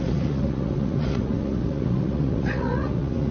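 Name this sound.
cat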